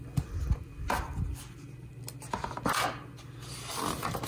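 A hardcover picture book being handled and its stiff pages turned by hand: several light taps and clicks, the sharpest about three seconds in, then a soft paper rustle near the end.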